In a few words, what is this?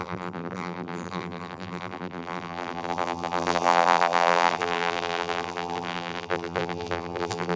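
freight train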